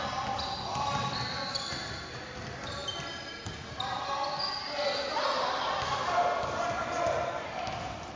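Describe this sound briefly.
Echoing gym sound of a basketball game in play: indistinct shouts and calls from players and the sideline, a ball bouncing on the hardwood floor, and sneakers squeaking on the court.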